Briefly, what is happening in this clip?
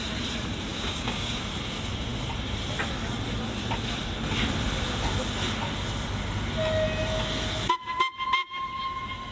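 Steam locomotive 46100 Royal Scot standing and venting steam.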